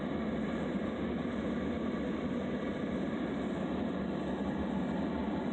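Steady, loud drone of a light propeller plane's engine and the rush of air past it, heard from inside the cabin.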